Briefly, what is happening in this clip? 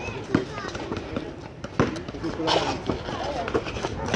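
Basketball bouncing on an outdoor concrete court: sharp, irregular knocks of dribbles and passes, with players' distant shouts and calls.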